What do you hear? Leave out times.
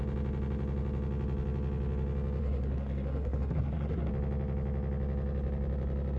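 Semi truck's diesel engine heard from inside the cab, running loud and steady under the engine (Jake) brake.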